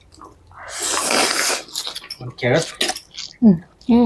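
A person slurping a long mouthful of noodles, a loud hissing draw lasting about a second, followed by chewing noises and a few short voiced sounds, the loudest just before the end.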